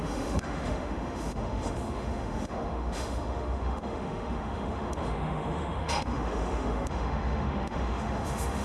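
Steady low rumble of outdoor background noise, with a few faint clicks scattered through it.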